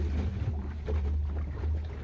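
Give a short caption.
Wind buffeting the microphone of a camera on a small Optimist sailing dinghy under way, a steady heavy rumble, with water splashing and slapping against the hull in frequent short knocks.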